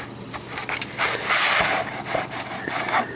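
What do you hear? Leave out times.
A VHS cassette sliding out of its cardboard sleeve.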